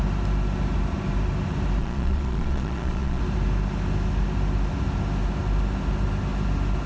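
Steady drone inside a semi-truck cab at highway speed: the diesel engine's low hum under tyre and road noise on wet pavement.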